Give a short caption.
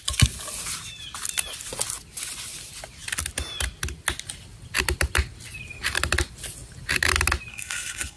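Terra Knives Forester fixed-blade knife chopping and whittling a wooden stick.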